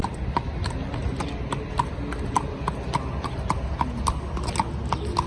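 Horse walking on pavement: its hooves clop in an uneven beat of about three sharp knocks a second.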